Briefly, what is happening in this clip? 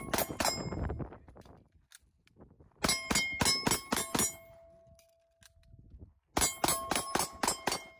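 A handgun fired in quick strings of about five or six shots.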